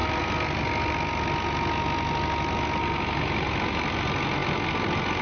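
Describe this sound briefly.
Fiat 640 tractor's diesel engine running steadily while it drives a wheat thresher, the thresher's drum and fan adding a steady rushing whirr with a faint whine that wavers slowly in pitch.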